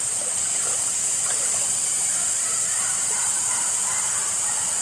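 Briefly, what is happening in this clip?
Shallow stream water splashing and trickling as someone wades through it, over a steady high-pitched chorus of night insects.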